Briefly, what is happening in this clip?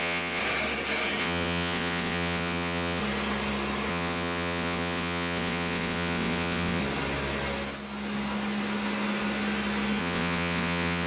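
CNC milling machine spindle driving a half-inch end mill at 4,000 RPM on an adaptive clearing pass through aluminum plate, with flood coolant spraying over the cut.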